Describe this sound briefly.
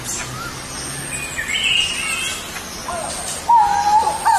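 Coral-billed ground cuckoo calling.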